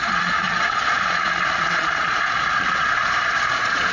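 Large crowd applauding steadily, played back over an auditorium's loudspeakers.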